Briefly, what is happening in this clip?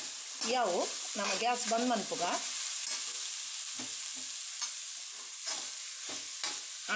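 A steel spoon stirring and scraping potatoes in coconut masala around a nonstick kadai, in spells of squeaky scrapes that waver in pitch, over a faint steady sizzle.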